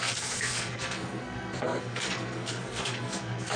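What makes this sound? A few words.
spray paint can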